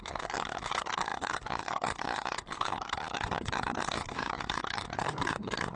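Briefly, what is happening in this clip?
Bicycle riding noise: a steady rush with constant rapid rattling and clicking as the bike rolls over the path.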